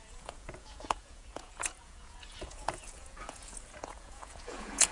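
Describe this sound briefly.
Fingers mixing rice and curry on a stainless steel plate, with scattered sharp clicks and taps as fingers scrape the metal, over a low steady hum.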